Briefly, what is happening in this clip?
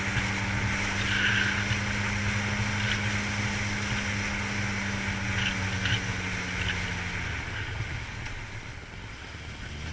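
Vehicle engine running on the road.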